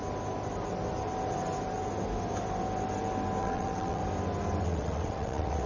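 A steady low mechanical hum with a few faint steady tones, growing louder about five seconds in, over the general background noise of a busy indoor market.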